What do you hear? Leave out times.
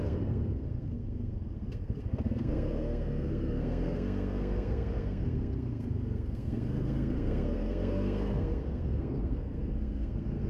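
Polaris Sportsman 570 ATV's single-cylinder engine running under way, revving up and easing off several times, through a CVT fitted with a new EPI clutch kit.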